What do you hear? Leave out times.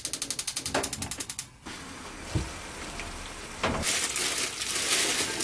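Kitchen prep: pots and utensils clinking and knocking.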